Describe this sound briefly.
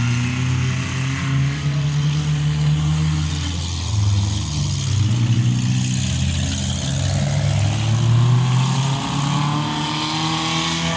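Demolition-derby car engines running and revving, the pitch rising and falling.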